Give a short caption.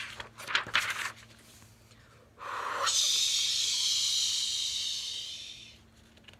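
A page of a picture book turning with a few rustles.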